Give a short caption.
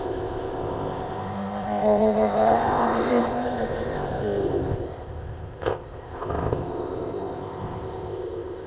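MV Agusta Brutale 800RR's inline three-cylinder engine under way, its revs climbing and falling as it pulls through the gears.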